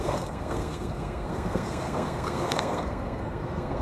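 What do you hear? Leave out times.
Shallow water splashing and lapping at the shoreline as a man wades out through the shallows.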